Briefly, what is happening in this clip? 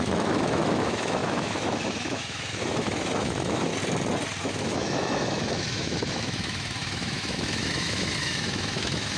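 A vehicle driving along a mountain road: steady engine and road noise with rushing wind on the microphone.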